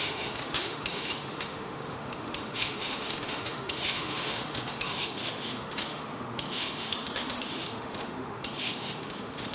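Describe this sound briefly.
Hand vegetable peeler scraping the skin off a potato and a carrot.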